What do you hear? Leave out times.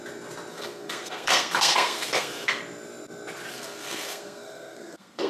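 Clear plastic food containers knocking and rustling as they are handled.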